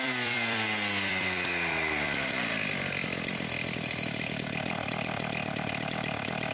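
Husqvarna K770 power cutter's two-stroke engine coming down off high revs: its pitch falls steadily over about three seconds, then it settles into an uneven idle at about 2,500 rpm.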